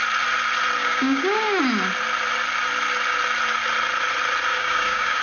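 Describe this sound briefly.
A loud, steady hum throughout.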